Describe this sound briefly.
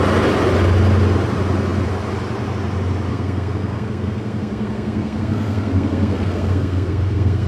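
Class 43 HST power car's diesel engine running as the train moves along the platform and passes close.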